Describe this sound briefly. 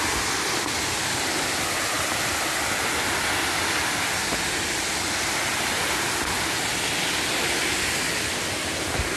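Steady rushing of a waterfall and its mountain stream, with a few brief knocks over it.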